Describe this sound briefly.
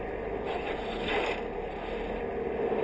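The engine of an off-road vehicle runs steadily along a dirt trail.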